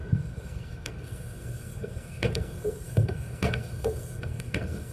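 Hand bicycle pump being stroked to pressurize an air cannon's chamber: sharp clicks about once a second, one with each pump stroke.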